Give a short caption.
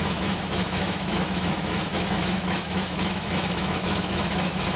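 Carbureted big-block Chevrolet V8 in a 1981 Malibu drag car, idling steadily.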